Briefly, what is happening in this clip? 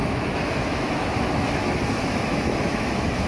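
Diesel engine of a large intercity coach running as the bus pulls away, with wind rumbling on the microphone.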